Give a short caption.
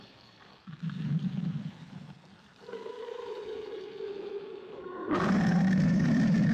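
Alligator roars.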